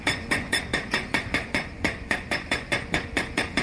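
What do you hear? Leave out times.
Atlas Copco hydraulic hammer on a CAT excavator breaking concrete.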